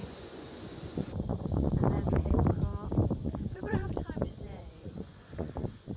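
Wind blowing across the microphone. After about a second and a half the sound cuts to people's voices talking, with wind behind them.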